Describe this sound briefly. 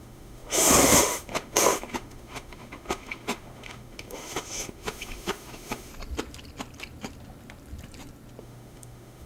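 Close-miked eating of Vietnamese pho rice noodles.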